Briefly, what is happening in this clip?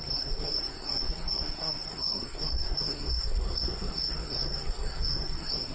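Afternoon crickets chirping in a steady chorus.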